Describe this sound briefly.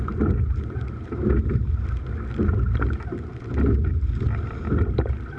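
Wind buffeting the microphone over water rushing past the hull of a coastal rowing boat under way.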